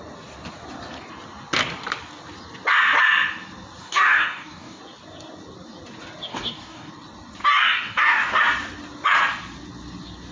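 A dog barking in two bunches of short barks, about two and a half to four seconds in and again around seven and a half to nine and a half seconds in, with a couple of sharp knocks about one and a half seconds in.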